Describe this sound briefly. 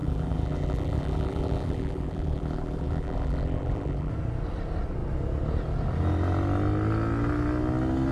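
Lifan KPR 200 motorcycle's single-cylinder engine running under way, with wind rushing past.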